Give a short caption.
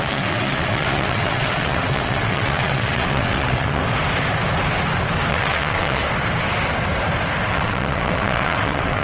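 Boeing 777-300ER's twin GE90-115B turbofans at takeoff power: a steady jet roar as the airliner rolls and climbs away.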